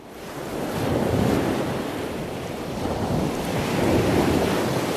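Surf washing on a beach, with wind buffeting the microphone; it fades in over the first second and then rises and falls gently with the waves.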